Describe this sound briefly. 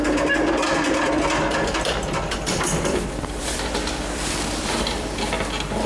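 Lift with its car humming.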